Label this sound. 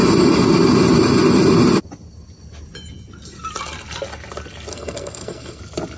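camp stove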